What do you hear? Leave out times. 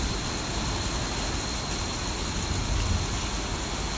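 Heavy rain falling steadily during a thunderstorm, a continuous even hiss.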